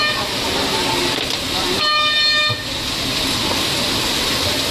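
A vehicle horn sounds once, a steady tone lasting under a second, about two seconds in, over steady street traffic noise. A wooden spatula knocks sharply against the steel wok a couple of times before it.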